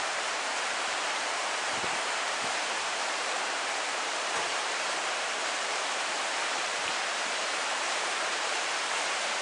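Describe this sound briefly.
Shallow river running over a bed of stones and rocks: a steady, unbroken rush of water.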